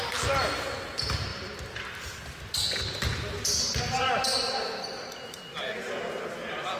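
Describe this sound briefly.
A basketball bouncing on a hardwood gym floor, with players' voices echoing in a large gymnasium.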